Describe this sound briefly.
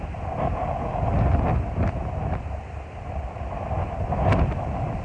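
Strong wind buffeting the microphone in a steady, gusting rumble.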